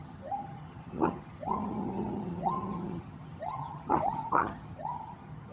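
Animal calls: a string of short, rising notes about once or twice a second, with a longer, lower call twice, and a few sharp clicks.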